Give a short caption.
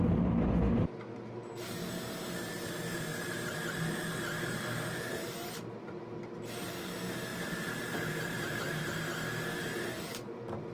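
Cordless drill with a stepped pocket-hole bit boring into a 2x4 held in a pocket-hole jig.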